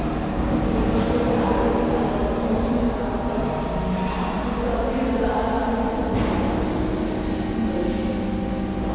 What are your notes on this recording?
An early morning meditation in the Église Notre-Dame du Rosaire, St Denis. I couldn't help but get distracted by the shifting intelligibility of voices moving in this vast, reverberant space (spaced pair of Sennheiser 8020s with SD MixPre6).